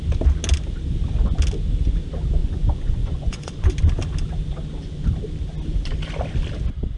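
Bass boat on open water: a dense low rumble of water against the hull, with scattered small clicks and knocks as a small smallmouth bass is unhooked and tossed back.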